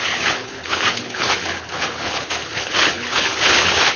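Plastic packaging rustling and crinkling in repeated bursts as a bagged item is pulled out of its shipping bag, loudest near the end.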